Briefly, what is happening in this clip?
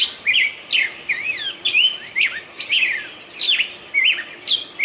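Birdsong: many quick, repeated chirps and short trills, dense and continuous.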